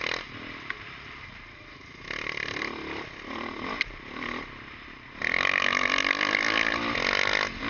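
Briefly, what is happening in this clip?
Dirt bike engine running under way on a rough trail, revving up and easing off with the throttle, surging louder several times as it accelerates.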